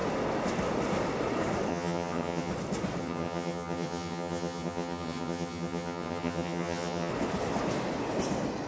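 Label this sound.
freight train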